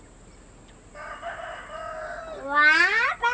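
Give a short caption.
A rooster crowing.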